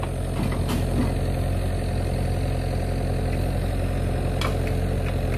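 Excavator's diesel engine running steadily, with a few sharp clicks over it.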